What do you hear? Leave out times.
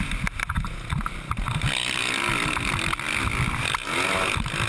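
Dirt bike engine heard from on board the moving bike, revving up and falling back again and again as the rider works the throttle and gears around the motocross track, under heavy wind rush and buffeting on the microphone.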